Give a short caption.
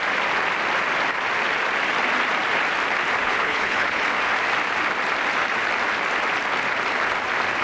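A large theatre audience applauding, a dense, steady clapping that holds at an even level throughout.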